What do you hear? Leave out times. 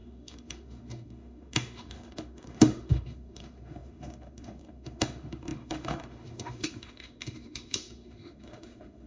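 Small plastic Lego pieces clicking and tapping as they are pressed together and handled on a wooden table.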